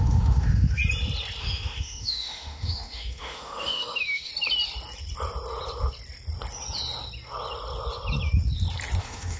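Birds calling: short rising and falling chirps, with a few longer, lower calls repeated every second or so. Low wind rumble on the microphone in the first second.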